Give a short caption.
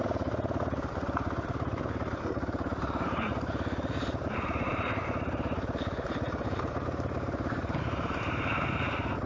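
Yamaha WR450F's single-cylinder four-stroke engine running under load as the bike is ridden over rough woodland trail, its revs rising and falling with throttle and gear changes. Occasional knocks and clatter from the bike bouncing over ruts and roots.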